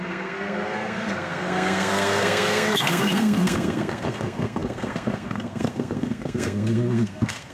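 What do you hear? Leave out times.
Rally cars at full effort on a loose special stage.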